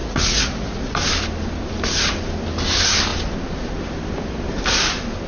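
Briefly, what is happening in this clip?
Dough scraper sweeping and cutting through crumbly corn scone dough on a countertop, about seven short scratchy strokes at irregular intervals. This is the cold cream sauce being worked into the dry crumbs to bring the dough together.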